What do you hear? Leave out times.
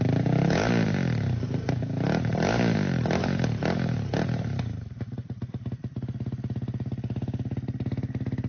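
Honda Grom's freshly built 205cc stroker single-cylinder, four-valve engine running. It is revved up and back down several times.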